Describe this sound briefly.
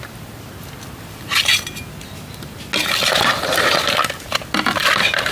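Metal serving spoon scraping and clinking against a kadai as crab curry is lifted out, in scattered short bouts of scraping with single clicks between them.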